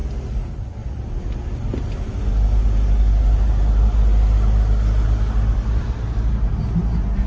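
Car cabin noise while driving: a steady low rumble of road and engine that gets clearly louder about two and a half seconds in.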